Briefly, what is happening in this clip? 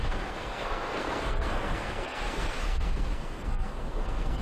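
Small waves breaking and washing up a sandy beach.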